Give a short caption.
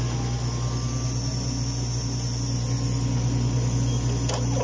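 Steady machine hum with a thin high whine from a Dimension RxL clinical chemistry analyzer's fans and motors running.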